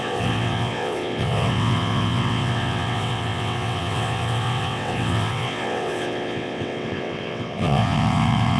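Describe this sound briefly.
Large two-stroke chainsaw cutting into a tree trunk at full throttle, its engine pitch sagging under load and recovering again and again.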